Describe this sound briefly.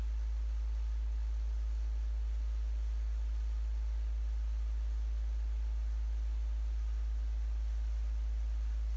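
Car-audio subwoofer system in a truck playing one steady, very loud, low bass test tone, driven with about 455 watts to reach 149 dB on the SPL meter.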